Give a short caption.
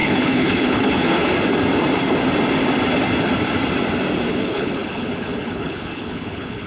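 Regional express train, a DB class 112 electric locomotive hauling double-deck coaches, moving off and running close past with electric motor whine and the rolling of wheels on rails.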